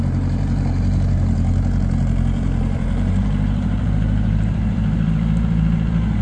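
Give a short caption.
2013 Kubota L45 backhoe loader's four-cylinder diesel engine running steadily.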